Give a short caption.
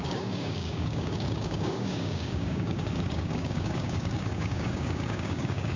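Drag race car engines idling with a steady low rumble.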